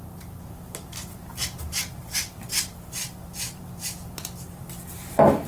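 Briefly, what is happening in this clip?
The clamp knob on a Tricer LP tripod pan head is unscrewed all the way open.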